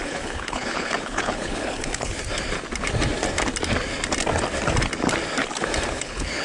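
Mountain bike rolling over a dirt trail: tyres crunching on dirt and loose rock, with a steady run of small clicks and rattles from the bike, and wind rumbling on the microphone.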